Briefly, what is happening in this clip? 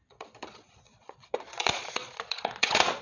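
Hot Wheels Monster Trucks blister pack being torn open by hand: crackling plastic and tearing card.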